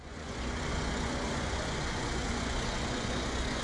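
A Claas self-propelled forage harvester running steadily while chopping maize, with a dump truck moving alongside: a steady mechanical drone with a constant low hum, fading in just after the start.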